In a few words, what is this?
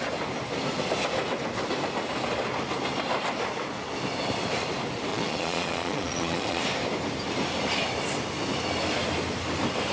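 freight train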